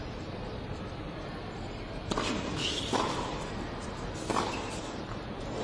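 Tennis ball struck by rackets during a rally, about three sharp hits spaced roughly a second apart, starting a couple of seconds in. Crowd applause breaks out right at the end as the point finishes.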